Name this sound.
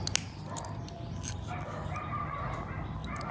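animal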